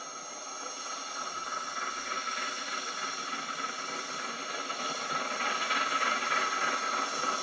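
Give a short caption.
Steam locomotive hauling a passenger train as it approaches, its noise growing steadily louder, with a hiss and steady high-pitched tones over it, heard through a television speaker.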